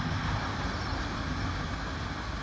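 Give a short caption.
Motorcycle riding along a mountain road, its engine and rushing wind heard together over the bike-mounted camera's microphone.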